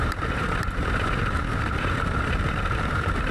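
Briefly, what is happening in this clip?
Onboard sound of a motorcycle riding at a steady speed.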